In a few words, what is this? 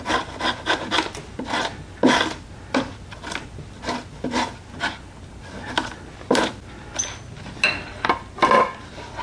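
leather scraping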